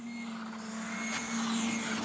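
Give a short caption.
Skoda Fabia R5 rally car, a 1.6-litre turbocharged four-cylinder, approaching and passing close at speed under load.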